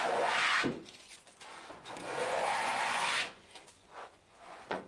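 Small hand plane cutting the bevel along the top edge of a wooden clinker plank: two long shaving strokes of about a second each, followed by a few light knocks.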